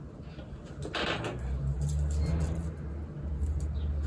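A short rustle of paper about a second in, the loudest sound, followed by faint clicks and small handling noises of a pen at a desk, over a low steady hum.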